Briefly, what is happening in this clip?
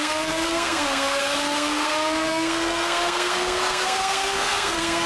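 Katech 700 hp 427 LT V8 in a Corvette Grand Sport, running loud at high rpm through mid-length headers. Its note climbs, holds high and drops back several times as it is revved or run through the gears.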